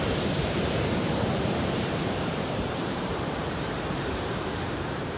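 Sea waves breaking and washing onto a shingle beach, a steady rushing that eases off slowly.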